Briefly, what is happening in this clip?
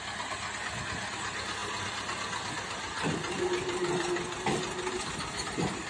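HMT 1811 tractor's 18 hp diesel engine running under load as it pulls a loaded trailer up out of a rutted dip.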